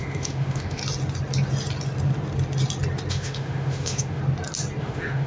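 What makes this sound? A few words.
plastic wrapper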